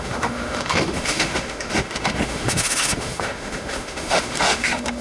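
Hand tools scraping and clicking against a rusty metal transmission cooler line as a stuck rubber hose is pried loose, with a sharp click about a second in and a brief hiss near three seconds.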